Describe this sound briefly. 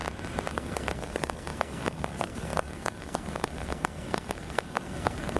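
Dense crackling and popping from the camera's microphone distorting on loud noise, over the low rumble of an Airbus A380's Rolls-Royce Trent 900 engines heard inside the cabin during takeoff.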